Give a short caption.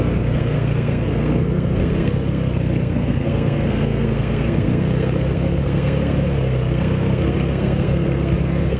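Small engine of a mini hotrod running loud and close to the mounted camera, its note rising and falling as it speeds up and slows in city traffic.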